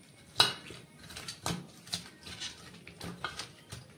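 Pieces of raw fish being mixed by hand in a stainless steel bowl, with several sharp clinks against the metal bowl, the loudest about half a second in.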